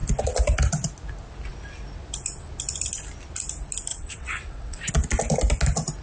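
Typing on a computer keyboard: quick runs of keystrokes, a dense burst in the first second, a pause of about a second, then several more short runs.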